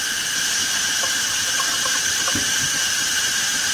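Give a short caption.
Kitchen faucet running a thin, steady stream of water into a stainless steel sink, splashing near the drain.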